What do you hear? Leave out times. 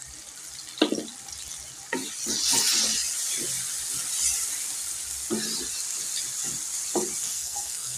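Chopped tomatoes, onions and powdered spices frying in oil in a stainless steel pan, sizzling, while a wooden spoon stirs and scrapes through them with scattered knocks against the pan.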